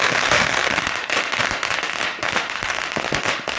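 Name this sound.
firecracker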